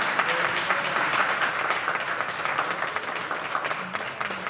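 Congregation applauding, with a few voices calling out over the clapping; the applause slowly dies down toward the end.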